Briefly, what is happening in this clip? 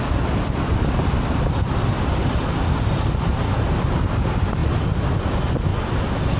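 Steady low rumble of wind on the microphone and road noise from a vehicle driving along a city road, with surrounding traffic mixed in.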